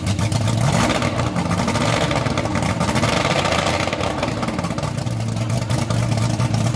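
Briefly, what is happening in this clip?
Evinrude two-stroke V8 outboard engine running on a test stand, out of the water.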